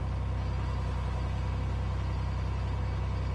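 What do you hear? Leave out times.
John Deere 4020 six-cylinder diesel tractor engine running steadily under load while pulling a corn picker.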